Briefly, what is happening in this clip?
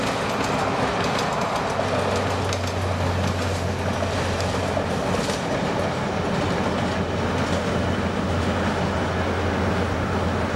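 Passenger train running past on a coastal line: a steady rumble and clickety-clack of wheels on the rails.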